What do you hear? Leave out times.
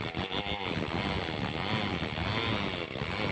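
Two-stroke gasoline chainsaw running under load, ripping lengthwise through a madang timber beam to saw out 5×10 boards. Its engine pitch wavers continuously as it cuts.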